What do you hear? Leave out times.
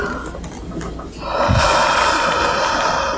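A man's heavy breath out close to the microphone.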